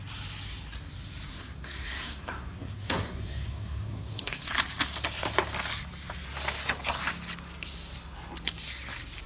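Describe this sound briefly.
A sheet of white paper being folded by hand: rustling, crackling and sliding as fingers press and run along the creases.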